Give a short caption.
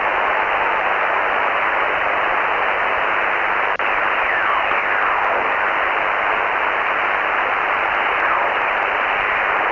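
Shortwave single-sideband reception on a Kenwood HF transceiver: a steady hiss of band noise.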